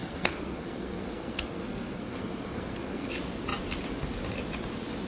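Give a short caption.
Tarot cards handled in the hand as each card is slid to the back of the deck: a few soft clicks and flicks of card stock.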